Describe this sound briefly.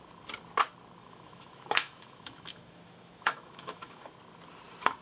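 Scattered light clicks and taps, about a dozen at uneven intervals, a few sharper than the rest, from stamping with a hinged acrylic stamping platform and ink pad: the platform door being closed and pressed and the clear stamp re-inked.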